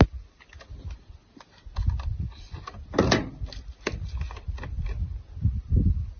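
Scattered clicks and knocks of a plastic bottle and fuel cap being handled at a truck's diesel tank while additive is added, over a low, uneven rumble. A sharp click comes right at the start and a brief louder rustle a little past three seconds.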